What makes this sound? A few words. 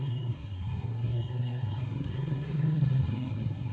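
vehicle engine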